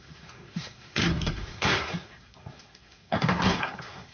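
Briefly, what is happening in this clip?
Three short bursts of clattering and knocking, the last the loudest, as a metal exhaust fan with a wire guard is handled on a wooden table.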